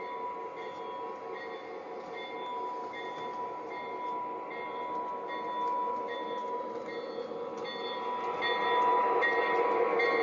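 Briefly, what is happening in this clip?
O gauge model Conrail diesel locomotive running with its onboard diesel engine sound as it shoves two grain hopper cars.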